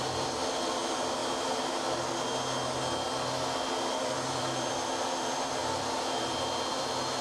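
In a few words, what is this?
CNC router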